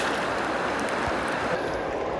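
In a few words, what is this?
river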